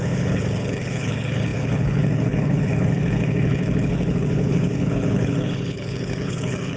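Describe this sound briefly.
A vehicle engine running steadily under way.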